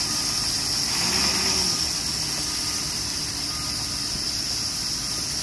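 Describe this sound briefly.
Diesel engine of a 2002 International Thomas-bodied school bus idling steadily.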